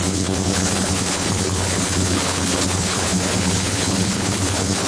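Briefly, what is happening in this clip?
Ultrasonic cleaning bath running steadily with a glass container in its water. The sound is a low hum with overtones under a dense hiss from the cavitating water, plus a thin, steady high tone.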